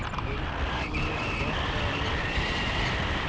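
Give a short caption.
Strong wind rushing over the camera's microphone in paraglider flight, a steady low buffeting.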